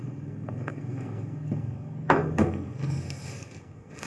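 Handling and rustling noises with one sharp knock a little past halfway, over a steady low hum.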